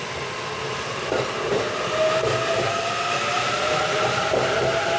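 JR East E531 series electric train pulling away from a standstill, its VVVF inverter and traction motors whining and rising steadily in pitch as it gathers speed. The wheels clack a few times over rail joints.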